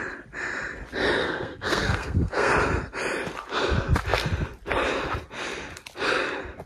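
A tired hiker breathing hard into the microphone while climbing, with quick, regular breaths about every two-thirds of a second: out of breath from the long uphill walk.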